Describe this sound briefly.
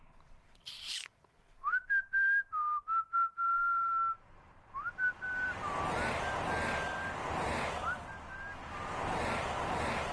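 A person whistling a short tune in two phrases.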